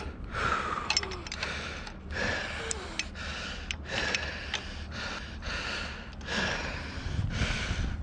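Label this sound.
breathing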